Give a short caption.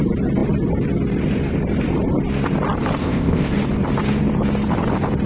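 Speedboat engine running steadily at speed, with wind buffeting the microphone.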